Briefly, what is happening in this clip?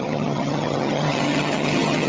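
ALCO WDM3A diesel locomotive approaching and running past close by with its passenger train.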